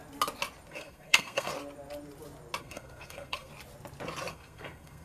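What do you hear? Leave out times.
Metal spoon scraping and knocking against the inside of a metal pressure cooker pot while mashing and stirring thick boiled urad dal. The clinks and scrapes come irregularly.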